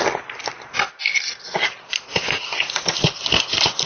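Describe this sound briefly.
Hands grabbing, scraping and knocking on a Ring video doorbell, picked up close on the doorbell's own microphone as someone tries to pull it off its mount: a run of irregular scratches, clicks and taps.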